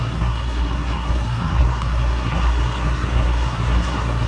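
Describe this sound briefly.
Steady low rumble inside a Honolulu Skyline rail car running on its track.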